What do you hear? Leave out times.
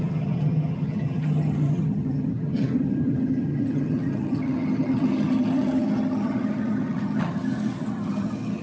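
Steady low hum.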